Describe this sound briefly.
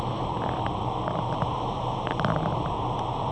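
A steady low rumble and hum with an even noise on top, unchanging throughout.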